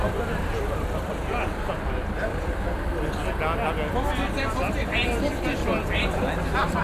kreuzberg, kottbusser str. - 1.mai, strassensperre u. -verkauf / roadblock, street seller
01.05.2009 22:10 strassenverkauf von getränken an einer strassensperre am rande der auseinadersetzungen zum 1.mai in kreuzberg / street selling of drinks at a roadblock close to the kreuzberg mayday conflicts.